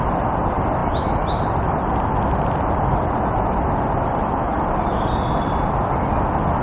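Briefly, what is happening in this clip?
Wild birds calling over a steady background hiss.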